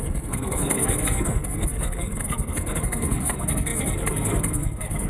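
Lexus IS cabin noise while driving on a packed-snow road: a steady low rumble of tyres and engine, with scattered faint ticks over it.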